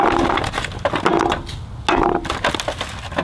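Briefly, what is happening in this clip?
Chunks of carrot, potato and green pepper dropped by hand into an empty metal cooking pot: a quick, uneven series of sharp knocks and clunks.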